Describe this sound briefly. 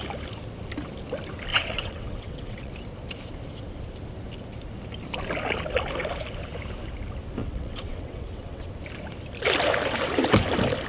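Kayak paddling: irregular splashes of the paddle blades in the water and sharp knocks.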